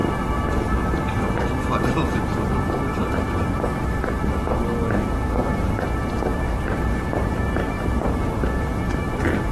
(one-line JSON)
{"title": "Berlin: Vermessungspunkt Friedelstraße / Maybachufer - Klangvermessung Kreuzkölln ::: 20.03.2011 ::: 04:28", "date": "2011-03-20 04:28:00", "latitude": "52.49", "longitude": "13.43", "altitude": "39", "timezone": "Europe/Berlin"}